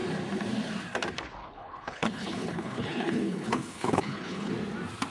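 Skateboard wheels rolling over a ramp, with several sharp clacks as the board's deck and wheels strike the ramp.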